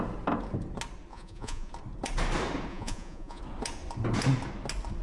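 Hand-priming lever of the Alvis TD21's fuel pump being worked, a sharp click or knock with each stroke, about one every half second to second, as fuel is pumped up to the carburettors.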